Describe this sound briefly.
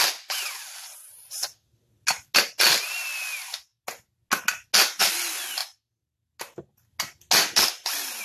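Irregular runs of sharp clicks, clacks and knocks from hand tools and metal and plastic engine parts being handled and unfastened, with short quiet gaps between them.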